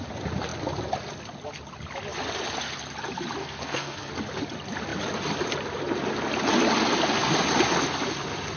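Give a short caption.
Water sounds as heard underwater.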